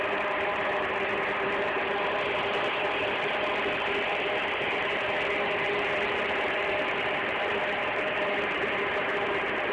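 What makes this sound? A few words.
machinery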